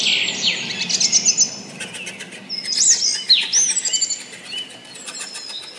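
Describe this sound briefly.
Small songbirds singing almost without a break, with fast trills and chirping whistles that sweep up and down in pitch.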